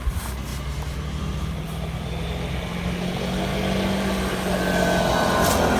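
A motor vehicle's engine hums steadily and grows gradually louder.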